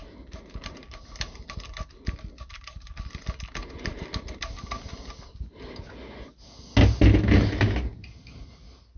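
Hand screwdriver turning a screw on a round sheet-metal electrical box, a run of small metal clicks and scrapes. About six and a half seconds in comes a louder rattle lasting about a second as the metal box is handled.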